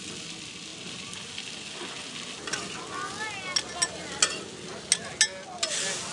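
Corn and shredded cheese sizzling on a hot flat-top griddle. From about two and a half seconds in, a metal spatula clanks sharply against the griddle several times as the pile is scooped and turned.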